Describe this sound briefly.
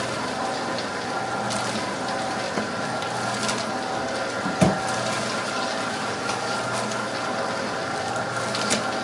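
Commercial popcorn maker running, its motor humming steadily while a paddle tumbles coated popcorn around the stainless steel bowl, giving an irregular patter and ticking against the metal.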